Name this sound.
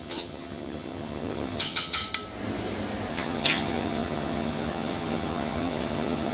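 wok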